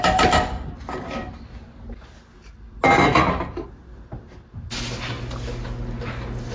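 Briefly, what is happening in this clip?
Home cooking sounds: food sizzling in a pan while a utensil stirs and clicks against the cookware.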